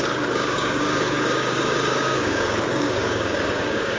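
Vehicle engine running steadily during the drive, with road rumble. The engine note drops slightly about two and a half seconds in.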